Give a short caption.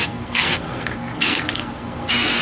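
Aerosol can of green spray paint hissing in a series of short bursts, about seven or eight, with brief pauses between them.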